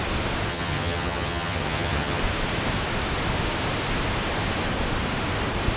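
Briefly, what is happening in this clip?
Steady, even hiss from the empty soundtrack of a mute film transfer.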